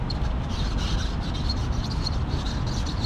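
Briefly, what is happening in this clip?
Wind buffeting the microphone: a steady rumbling rush.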